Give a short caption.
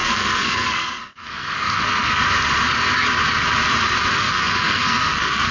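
Antonov An-124-100 on the ramp with its turbines running: a steady high whine over a broad hiss.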